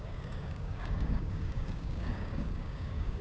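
Cyclocross bike ridden over a dirt course: a steady low rumble of wind on the microphone and tyres on the ground, with scattered clicks and rattles from the bike.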